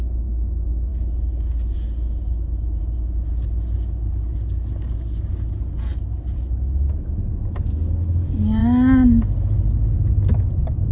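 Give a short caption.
Low rumble of a car's engine and tyres heard from inside the cabin while driving slowly.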